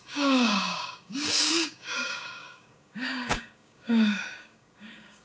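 A woman's repeated breathy gasps and sighs, about one a second, several with her voice sliding down in pitch, fading toward the end. A single sharp click cuts in a little past halfway.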